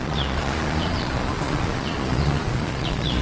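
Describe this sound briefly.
Steady rain falling.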